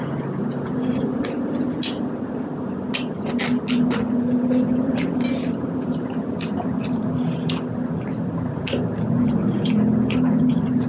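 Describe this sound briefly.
A man chewing food close to the microphone, with frequent short wet mouth clicks and lip smacks, over a low steady hum.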